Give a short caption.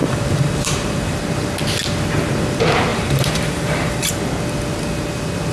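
Scissors snipping: a series of sharp clicks of the blades closing.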